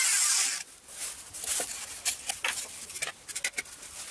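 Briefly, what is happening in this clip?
Plunge router on a circle-cutting trammel cutting a circular hole through plywood: a steady high motor whine whose pitch wavers as the bit bites.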